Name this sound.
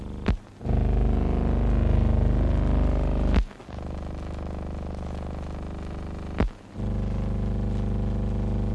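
film hum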